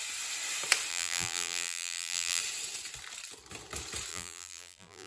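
Demerara sugar pouring from its bag into a ceramic mug: a steady, sandy hiss that tapers off about three seconds in, followed by light rustling and ticking from the bag.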